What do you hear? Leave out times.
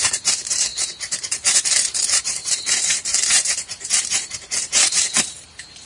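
Ferro rod being struck again and again with the spine of a Gerber knife, throwing sparks onto birch bark tinder to light a fire.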